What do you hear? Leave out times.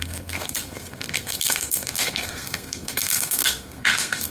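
Paper sleeve of a Tirol Choco MIX chocolate multipack being torn open and crinkled.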